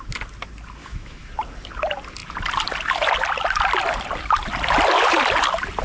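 Water lapping and sloshing, growing louder toward the end, with a few light clicks in the first couple of seconds.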